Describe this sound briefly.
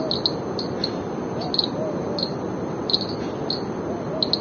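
Rainforest insects.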